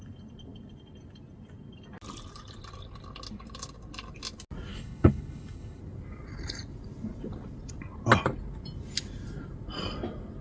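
Hot water poured in a thin stream from a gooseneck kettle into a pour-over coffee dripper over a glass server. After that, two sharp clinks of glassware set down on the table, about three seconds apart, with a few lighter clicks.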